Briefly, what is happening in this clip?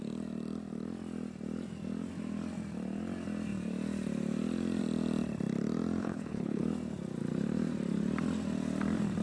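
Suzuki Thunder 125's single-cylinder four-stroke engine, revving up and down over and over as the bike is ridden through wheelies and stoppies.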